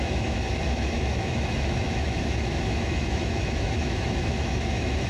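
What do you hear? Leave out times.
Steady cockpit noise of an A-10 Thunderbolt II in flight: the hum of its twin turbofan engines mixed with the rush of air over the canopy, heard from inside the cockpit.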